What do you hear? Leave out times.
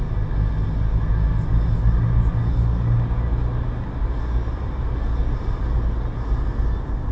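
Car driving at highway speed, heard from inside the cabin: a steady low rumble of engine and road noise.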